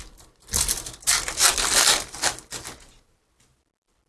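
A foil trading-card pack wrapper is torn open and the cards are handled, making crinkling, tearing rustles in several short bursts that stop about three seconds in.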